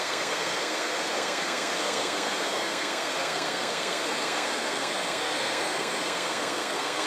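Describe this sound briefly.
A steady, even hiss that runs without a break or change in rhythm.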